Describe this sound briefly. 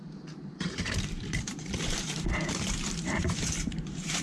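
Aluminium-foil sandwich wrappers crinkling and rustling as food is handled at a table, with scattered light clicks and knocks.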